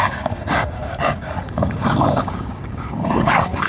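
Two dogs, a Staffordshire bull terrier and an English bulldog, growling and huffing as they tug against each other on a rubber chew toy. The sounds come in uneven bursts, with louder ones about three and a half seconds in.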